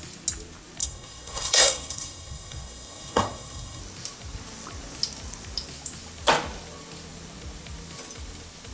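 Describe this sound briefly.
Whole spices (bay leaves, cinnamon, cloves, cardamom and fennel) frying in hot oil in a metal pot.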